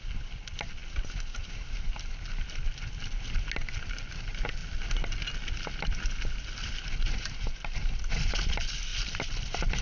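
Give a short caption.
Mountain bike ridden over a muddy, rough dirt trail: tyres rolling through mud with a low rumble, and the bike rattling with many sharp clicks and knocks over the bumps.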